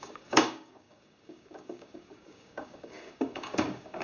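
Screwdriver and hands clicking and knocking against the plastic housing of a Singer Promise 1408 sewing machine as a screw is tightened. There is one sharp clack about half a second in, a few light ticks, then a cluster of knocks near the end.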